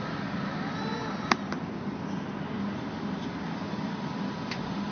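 Inside a city route bus on the move: a steady engine and road hum, with a single sharp click about one and a half seconds in.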